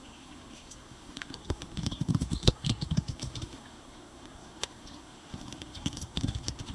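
Tarot cards being shuffled in the hands: faint riffling and clicking of card edges in two bursts, about one and a half seconds in and again about five and a half seconds in.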